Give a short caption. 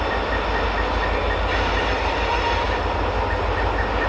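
Escanaba & Lake Superior diesel freight locomotive approaching from a distance, its engine running steadily with a thin high whine over it.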